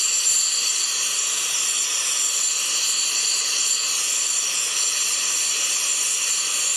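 Handheld gas torch flame hissing steadily as it heats a cast iron gear toward brazing temperature.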